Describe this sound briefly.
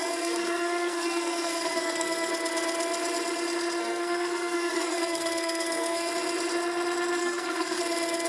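Makita 9820 electric water stone running with a steady hum while a chisel is ground freehand on its coarse wet wheel, the steel scraping against the stone under a hiss throughout.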